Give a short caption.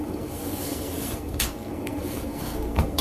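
A woven rag rug dragged over a tiled floor and under a door by a cat's paw: soft scraping and rustling with a few light knocks.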